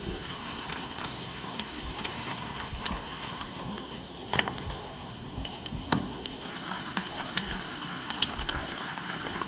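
Soup bubbling in a small saucepan on a gas stove, with a few sharp clicks and knocks as ingredients go in and a wooden spoon stirs. The bubbling grows busier about six and a half seconds in.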